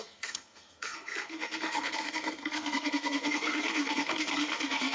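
Equine dental float rasping rapidly and continuously against a horse's molars, starting about a second in. This is the final polish that smooths the sharp edges of the teeth.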